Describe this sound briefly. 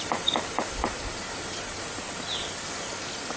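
Woodpecker tapping on a dead tree trunk in short, evenly spaced runs of knocks, repeated several times over a steady, high insect drone and trains of high chirps.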